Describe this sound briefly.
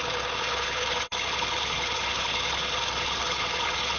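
Fiat tractor's diesel engine running steadily under load, driving a tube-well pump through a flat belt.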